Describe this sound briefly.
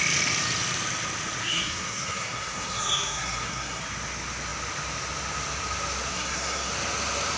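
Road traffic: cargo trucks and motorcycles driving past, their engines giving a steady rumble.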